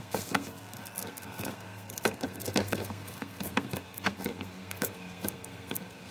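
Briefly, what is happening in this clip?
Irregular crackling and small sharp clicks as gloved fingers press and smooth a sheet of carbon fibre prepreg down into a mould.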